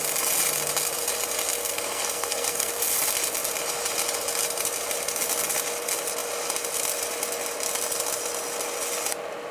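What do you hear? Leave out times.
A copper-to-aluminium wire twist overloaded with heavy current.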